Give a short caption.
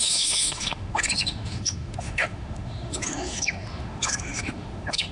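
Young long-tailed macaques screaming and squealing as they wrestle.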